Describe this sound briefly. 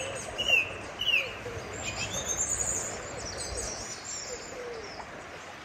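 Birds calling over a steady wash of background noise.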